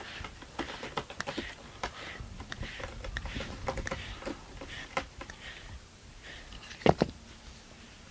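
Cat rubbing its mouth and cheek against the stiff bristles of a plastic spiky brush, giving a quiet run of irregular scratchy clicks, with one sharper click about seven seconds in.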